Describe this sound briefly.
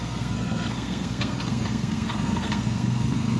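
Cat hydraulic excavator working: its diesel engine and hydraulics running steadily, with a few thin steady tones over the engine noise.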